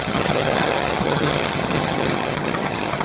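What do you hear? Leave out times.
Drift cars running at high revs while sliding through a corner, a loud, dense crackling racket full of sharp pops.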